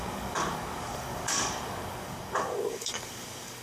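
Replacement EVAP vent solenoid on a 2006 GMC Sierra clicking as a scan tool commands it on and off: four faint, sharp clicks about a second apart, the last two closer together and the second the loudest. The clicking shows that the new solenoid responds to the commands.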